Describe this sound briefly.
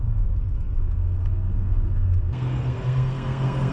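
Holden Torana's engine pulling away and accelerating through the gears, the revs rising and dropping back at each shift.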